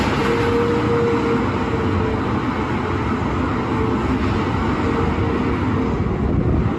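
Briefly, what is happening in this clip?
Garbage truck's diesel engine idling.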